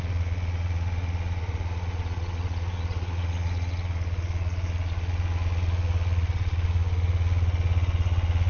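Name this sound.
scooter engine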